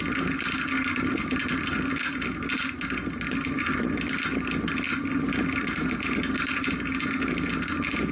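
Light aircraft's engine and propeller droning steadily, heard from inside the cockpit on approach to landing, with frequent irregular crackles over it.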